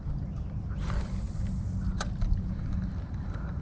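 A cast with a spinning rod: a brief whoosh about a second in as the lure flies out and line pays off the reel, then a single sharp click about a second later. Under it runs a steady low rumble of wind on the microphone.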